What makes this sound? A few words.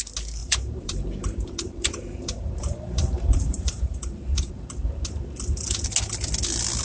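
turn signal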